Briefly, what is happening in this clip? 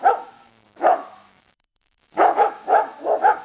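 Dog barking over and over in quick runs of several barks, with short pauses between the runs.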